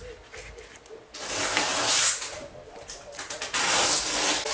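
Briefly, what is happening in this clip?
Rubbing and scraping of cotton-gloved hands working a refrigerator door's plastic wiring connector loose at the hinge.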